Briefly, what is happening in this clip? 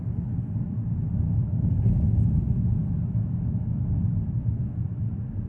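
Road and tyre noise heard from inside a moving car.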